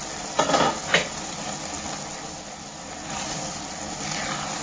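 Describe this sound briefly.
Masala noodles sizzling in a granite-coated nonstick pan.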